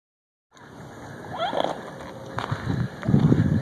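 A dog wading in shallow lake water, with faint sloshing around it and a few short gliding animal calls, about one and a half seconds in and again near the end.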